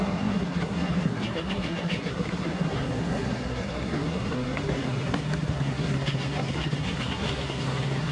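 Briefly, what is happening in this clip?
Engine of a miniature railway locomotive running steadily with a constant low hum as it hauls a ride-on train.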